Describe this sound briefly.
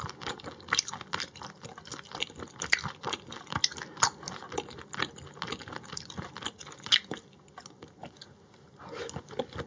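Close-miked chewing of raw croaker sashimi: a dense run of small mouth clicks.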